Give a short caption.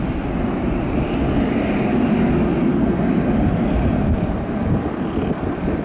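Airbus A320-214's twin CFM56-5B turbofan engines at climb thrust as the airliner climbs away after takeoff.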